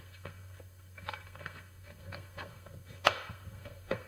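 Plastic top cover of a chainsaw being handled and fitted back onto the saw: scattered light clicks and taps, with one sharp snap about three seconds in.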